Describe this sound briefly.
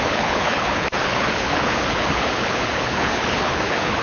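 Steady rain falling, an even hiss.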